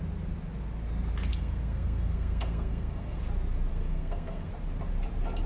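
A few light clicks as the clamping nut is threaded by hand onto the spindle of a cut-off saw, over a freshly fitted abrasive wheel, with a steady low hum underneath.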